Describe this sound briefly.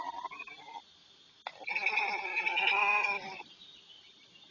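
A downy white stork chick calling over and over.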